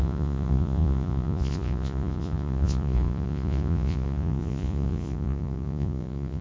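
Car's low engine and road rumble heard from inside the cabin while driving, with a few faint clicks; it grows gradually quieter toward the end.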